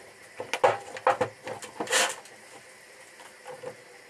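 Small steel parts being handled and set down on a galvanized steel sheet: three sharp knocks and clinks in the first second and a half, then a brief scraping rustle about two seconds in, followed by a few faint ticks.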